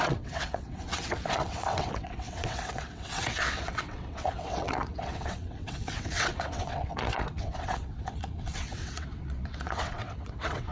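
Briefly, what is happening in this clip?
Pages of a photo book being turned and handled by hand: paper rustling and sliding, with several sharper snaps as pages flip over.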